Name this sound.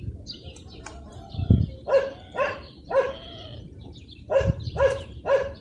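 dog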